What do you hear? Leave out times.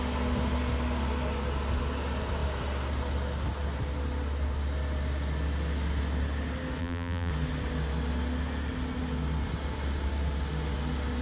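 Hydratrek D2488B amphibious tracked vehicle's engine running steadily while hauling a 3,000 lb payload, its tracks churning through shallow water.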